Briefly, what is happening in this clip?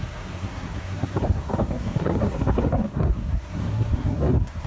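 Pickup truck engine running at crawling speed in four-wheel drive, its revs stepping up and down as it works over a rough sandy wash.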